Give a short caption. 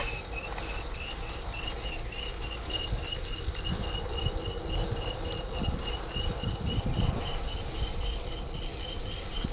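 Over-tightened bicycle chain, run with no slack, giving a fast, pulsing high-pitched whine as the bike is pedalled, rising and falling slightly in pitch with pedalling speed. Wind buffets the microphone in low gusts underneath.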